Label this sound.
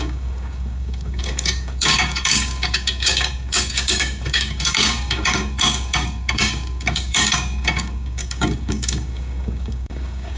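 ratchet wrench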